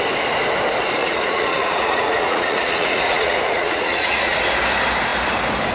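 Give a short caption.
Amtrak P42DC-led passenger train passing close at speed.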